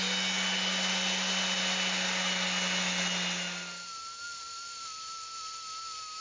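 Random orbit sander with 120-grit paper running steadily while sanding a wooden knife handle and its steel tang. About four seconds in, its low hum drops away and a higher, slightly wavering whine carries on.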